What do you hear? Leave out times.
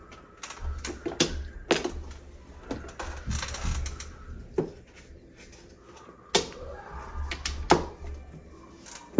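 Mahjong tiles clacking as they are drawn and discarded on the table: a dozen or so sharp, irregular clicks.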